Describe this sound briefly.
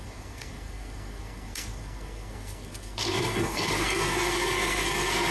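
A few light clicks.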